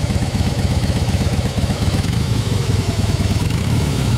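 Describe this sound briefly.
A Harley-Davidson Heritage Softail's V-twin engine runs loud and steady through its exhaust.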